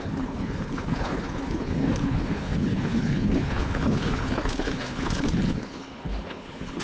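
Mountain bike rolling along a dirt singletrack: wind rushing over the microphone on top of the tyre and trail rumble, with a few sharp clicks and rattles from the bike near the end.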